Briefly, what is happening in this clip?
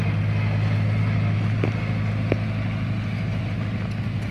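International 184 compact tractor's engine running just after starting.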